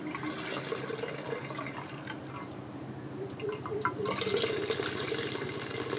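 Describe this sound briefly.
Coconut milk squeezed from a cloth bundle, streaming and dripping into a pot.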